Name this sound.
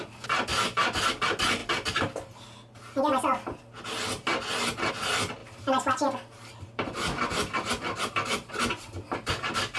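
hand plane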